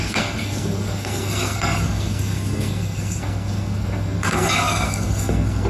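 Metal spatula scraping and clinking in a wok and against a plate as small fried chicken pieces are served onto rice, with several sharp clinks over a steady low hum.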